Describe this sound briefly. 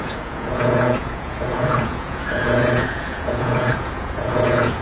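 Electrolux Turbo Economia 10 kg (LTD11) top-load washer agitating a heavy bedspread.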